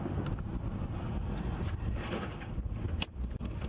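Road and engine noise of a car driving on a wet highway, heard from inside the car, with a few sharp clicks; the loudest click comes about three seconds in.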